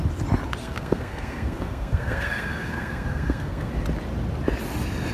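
Footsteps on pavement while walking with a handheld phone, with wind rumbling on the microphone. A brief high steady tone sounds about two seconds in.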